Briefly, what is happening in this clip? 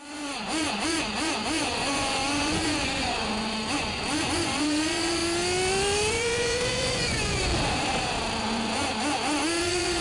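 Engine of a Bycmo Evo 1/7 RC car, heard from an onboard camera as the car laps a track.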